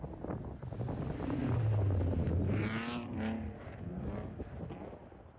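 Car engines revving hard as cars slide sideways on a snowy ice track. The engine note is loudest about one and a half seconds in, then the pitch swings up and down with the throttle. Wind buffets the microphone.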